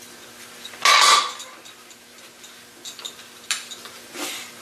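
A single sharp metal clank with a short ring about a second in, then several lighter metal clicks and taps, over a faint steady hum: steel parts of a hydraulic cylinder and its hoist rigging knocking together as it is lowered.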